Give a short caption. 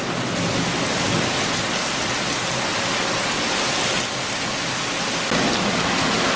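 Heavy rain pouring steadily onto tree foliage and grass, a dense, even hiss.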